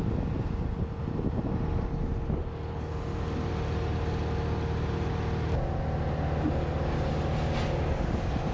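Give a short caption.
A large engine of the tree-removal equipment running steadily.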